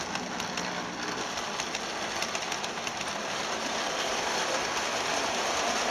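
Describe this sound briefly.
Vintage Marx electric toy trains running on three-rail tinplate track: a steady rattling whir of small motors and metal wheels.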